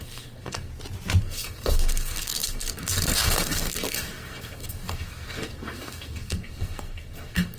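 Glossy trading cards being flipped through by hand, the stiff card stock sliding and rustling against itself with small clicks. The handling is busiest and loudest in the first half and thins to a few faint clicks later.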